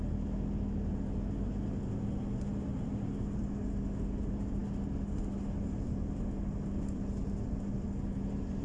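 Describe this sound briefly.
Scania OmniCity city bus heard from inside the cabin while driving, its engine and drivetrain holding a steady hum over a low rumble.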